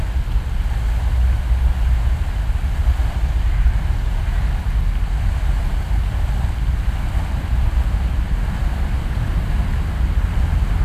Düsseldorf, Hofgarten, Fontänenbrunnen
Rauschen des Fontänenbrunnens " de gröne jong" und das Rauschen des Verkehrs von der Hofgartenstrasse, an einem leicht windigen Nachmittag
soundmap nrw: topographic field recordings & social ambiences